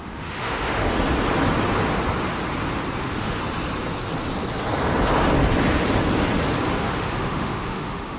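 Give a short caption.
Ocean waves breaking on the shore.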